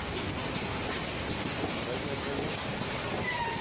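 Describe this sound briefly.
Automatic cartoning machine running, a steady dense mechanical clatter with rapid clicking as it packs single glazed curd bars into cardboard cartons.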